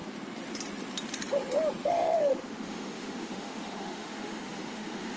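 A wild dove cooing: two short arching notes about one and a half seconds in, then a longer note that falls away, and a faint further note about three and a half seconds in, over a steady low hiss.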